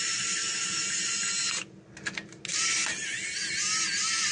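Small electric precision screwdriver whirring as it backs out the case screws of a plastic tool housing. It runs twice, with a brief stop a little over one and a half seconds in.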